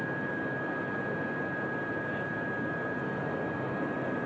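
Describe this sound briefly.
Aérospatiale AS350B Squirrel helicopter's turbine engine running steadily: an even rushing noise with a steady, high whine, no rise or fall in pitch.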